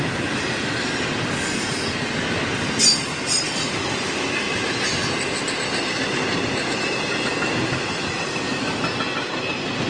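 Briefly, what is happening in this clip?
Intermodal freight train's cars rolling past at speed.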